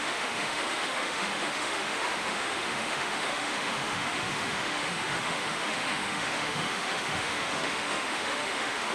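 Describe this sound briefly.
Steady rain falling, an even hiss of many drops that holds level throughout with no lulls or gusts.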